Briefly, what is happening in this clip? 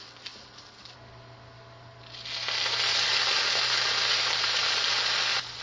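Food sizzling in a hot pan.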